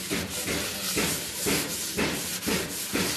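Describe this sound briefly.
Scouring sponge scrubbing the soapy top of a gas cooker.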